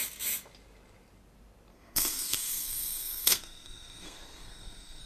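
Aerosol silicone spray hissing in two short bursts, applied to a leaking gas blowback airsoft magazine's valve to reseal its O-ring, a treatment that does not stop the leak. About two seconds in comes a louder hiss of about a second and a half, ending in a sharp click.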